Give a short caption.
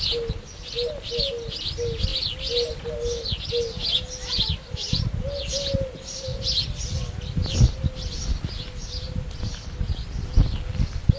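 Wild birds chirping and singing in short high calls throughout.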